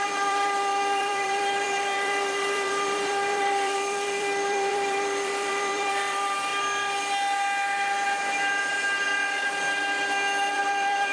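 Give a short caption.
Multi-spindle four-axis CNC wood carving machine running: its router spindles give a steady, unbroken whine while the bits cut wood.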